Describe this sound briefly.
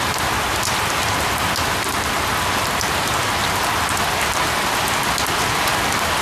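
Steady rain.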